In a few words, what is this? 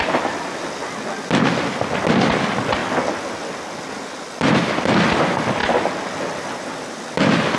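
fireworks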